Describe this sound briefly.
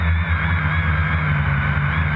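Quadcopter's electric motors and propellers heard from its onboard camera: a steady loud hum with a high whine that wavers up and down in pitch as the motor speeds shift.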